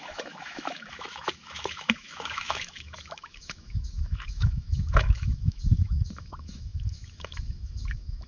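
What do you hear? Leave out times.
Shallow lake water splashing and dripping as a caught fish is handled at the surface.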